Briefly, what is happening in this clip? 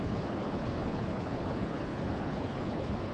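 Steady rushing noise of fast-flowing river water in the gorge, even and unbroken throughout.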